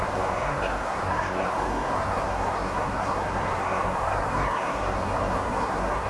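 Steady outdoor background noise with faint, short bird chirps scattered through it, about one every second or so.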